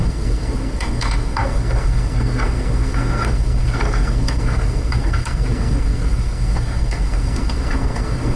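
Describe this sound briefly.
Hex key turning out the small screws on a metal enclosure back panel.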